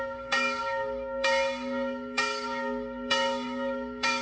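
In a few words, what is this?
church bell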